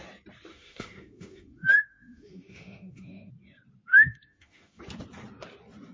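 A person whistles twice, two short sharp whistles about two seconds apart, the second one louder, calling a dog.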